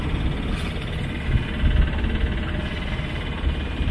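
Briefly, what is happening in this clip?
Wind buffeting the microphone over the rush of water along a sailboat's hull as it sails through small waves.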